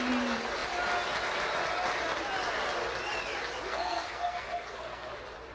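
Audience applauding, with a few voices calling out over it. The applause fades away over the last couple of seconds.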